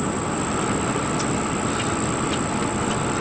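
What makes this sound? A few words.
outdoor ambience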